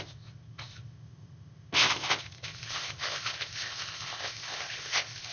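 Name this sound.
plastic packaging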